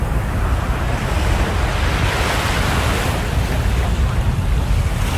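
Surf washing onto a sandy beach, swelling and fading, strongest about two to three seconds in and again near the end, with wind rumbling on the microphone.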